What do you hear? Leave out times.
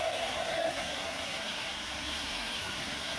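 Heavy rain falling steadily, with road traffic on the wet street.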